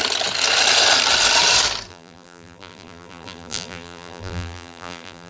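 Dry short pasta poured from a glass bowl into the Thermomix's steel bowl of hot tomato-and-tuna liquid: a loud, steady rush for about two seconds that stops sharply. A few faint knocks and a soft thump follow.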